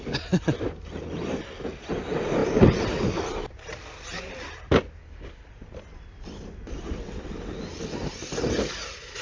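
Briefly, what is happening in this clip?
Arrma Notorious 6S RC truck running over rough, hard dirt: motor and tyre noise swell and fade as it accelerates and backs off, with several sharp knocks from landings and hits on the clods.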